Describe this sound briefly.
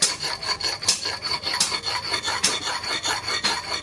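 Leaf-spring steel axe blade being honed on a wet sharpening stone: rapid back-and-forth scraping strokes of steel on stone.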